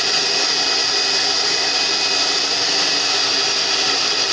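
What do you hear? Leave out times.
Tecnoelétrica Fórmula 6000 Turbo hair dryer running steadily: an even rush of blown air over a constant motor hum, with no rattle.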